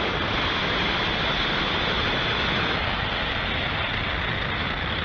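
Falcon 9 rocket's first stage and its nine Merlin 1D engines running in a steady, dense roar during ascent just after liftoff. The sound turns duller about three seconds in.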